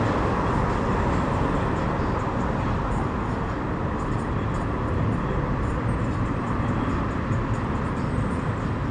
Williamsburg Bridge Bicycle Path, Brooklyn, NY, USA - Williamsburg Bridge - Traffic, Radio and Bikes
Williamsburg Bridge Bicycle Path
Sounds of transit and people crossing the bridge by bike.
NYC, New York, USA, 9 August 2019